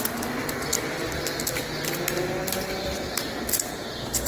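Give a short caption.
Young magpie's claws and beak tapping on a wooden desk and paper: scattered, irregular light clicks.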